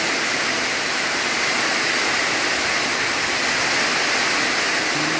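Heavy rain pouring down in a downpour, a steady dense hiss that holds an even level throughout.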